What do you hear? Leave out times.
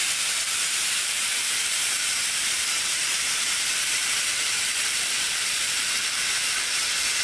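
ArcDroid CNC plasma torch cutting steel plate: a loud, steady hiss of the plasma arc and its air jet, unbroken throughout. The operator judges the torch height set too high for this cut.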